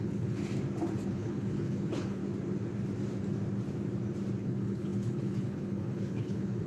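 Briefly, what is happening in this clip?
A steady low hum fills the background, with a few faint clicks and rustles from artificial stems and ribbon being handled at the vase.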